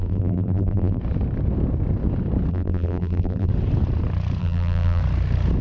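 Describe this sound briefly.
Bell/Agusta AB-609 tiltrotor flying.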